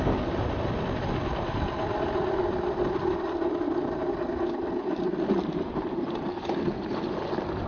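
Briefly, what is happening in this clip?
A 6000 W 72 V electric mini bike motor whining at a steady speed under wind and tyre noise.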